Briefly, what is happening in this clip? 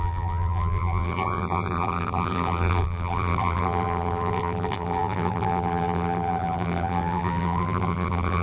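Fire engine responding with its siren wailing, the pitch sliding slowly up and down, over the low drone of the truck's engine.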